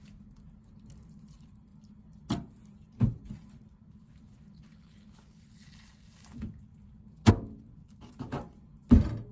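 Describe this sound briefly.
Irregular thunks and knocks as raw chicken breasts and a kitchen knife are handled on a plastic cutting board on a stainless-steel counter.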